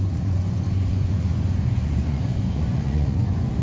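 Car engines running at low revs as cars cruise slowly past, a steady deep exhaust note.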